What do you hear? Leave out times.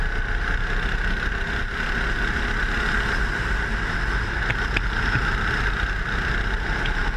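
Go-kart engine running hard on track, its pitch rising and falling as the kart accelerates out of corners and slows into them, heard from the driver's seat.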